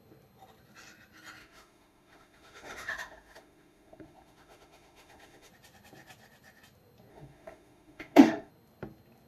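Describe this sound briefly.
Toothbrush scrubbing teeth in stretches, with a few sharp knocks.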